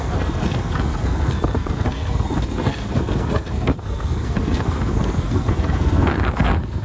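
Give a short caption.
Wind buffeting the microphone of a camera on a moving trail motorcycle, a heavy gusting rumble.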